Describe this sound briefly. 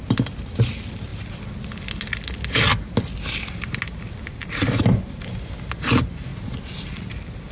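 A large batch of thick, bubbly blue slime being poked, kneaded and stretched by hand.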